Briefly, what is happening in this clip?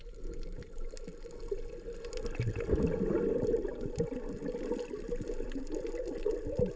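Muffled churning and gurgling of water around an underwater camera during a freedive, with scattered light knocks.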